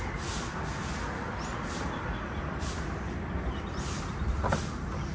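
Outdoor ambience: a steady low rumble, with a bird giving two short falling whistles near the start.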